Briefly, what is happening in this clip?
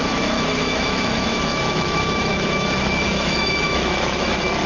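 Helicopter taking off and climbing away: a steady high turbine whine over rotor noise.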